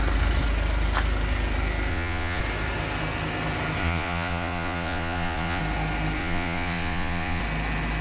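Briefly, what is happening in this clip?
Suzuki Multicab's K6A 658 cc three-cylinder engine idling steadily.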